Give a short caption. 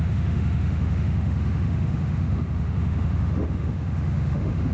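Two Harley-Davidson V-twin motorcycles, a Sportster S and a custom cruiser, idling steadily side by side with a deep, even rumble.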